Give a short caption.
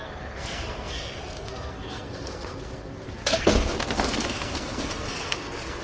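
Feral pigeons feeding from a plastic tray.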